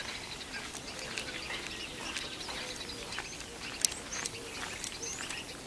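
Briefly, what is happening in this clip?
Small birds chirping and singing in short calls, over a faint steady hiss with scattered light clicks.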